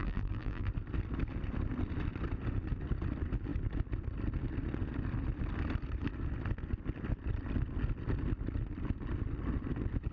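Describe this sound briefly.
Quad bike (ATV) engine running steadily while riding over a gravel dirt track, with a dense, constant rumble and many small knocks from the rough ground.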